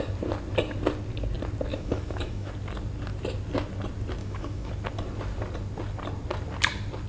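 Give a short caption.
A person biting into and chewing a Burger King Cheese Meltdown burger with a crispy breaded patty and pickles. Steady crunching and chewing, full of small crisp clicks.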